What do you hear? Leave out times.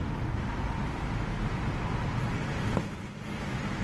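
Road traffic heard from inside a moving car's cabin.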